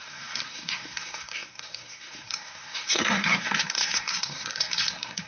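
Scattered soft clicks and crackles of small objects being handled during communion, picked up by the lectern microphone, with one louder, brief sound about two and a half seconds in.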